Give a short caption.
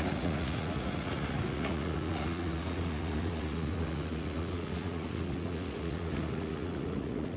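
A motorboat's engine running steadily at speed, with wind and rushing water over it.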